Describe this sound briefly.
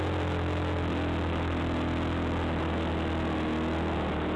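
ATV (quad) engine running loud and close while riding, its pitch shifting with the throttle.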